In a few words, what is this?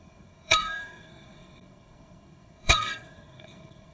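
air rifle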